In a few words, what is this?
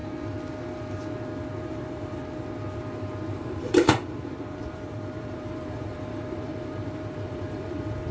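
machine hum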